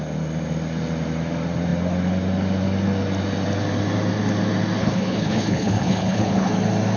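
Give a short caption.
Daihatsu Fourtrak's engine running steadily as it wades through a deep ford, pushing water ahead of it; the engine grows gradually louder as the vehicle approaches.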